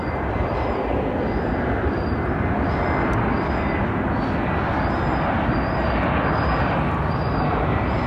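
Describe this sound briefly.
Jet engines of an Embraer E-Jet regional airliner passing low overhead on final approach.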